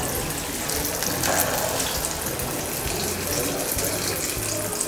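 Batter-coated purnam burelu sizzling and bubbling steadily as they deep-fry in hot oil in a kadai, with fine crackles through the hiss.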